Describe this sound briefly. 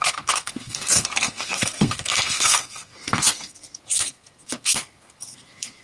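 Cardboard box and plastic wrapping of a telescopic selfie-stick reach pole being opened by hand: tearing and crinkling rustles.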